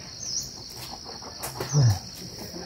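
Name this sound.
insects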